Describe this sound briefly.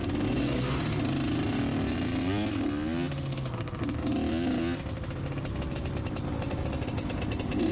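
Off-road vehicle engine running under way, its pitch rising and falling continually as the throttle is opened and closed.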